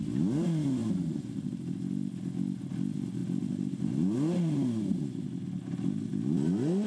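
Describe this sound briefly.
Honda CB400Four inline-four engine with a short aftermarket exhaust pipe, idling and blipped repeatedly so the revs rise and fall.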